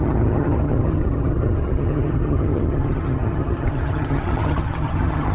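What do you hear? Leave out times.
Deep, steady roar of a Boeing 737-200's two Pratt & Whitney JT8D low-bypass turbofans at takeoff power as it climbs out, with a constant low rumble underneath.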